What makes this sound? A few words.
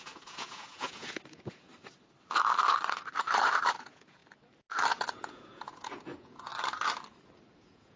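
paper towel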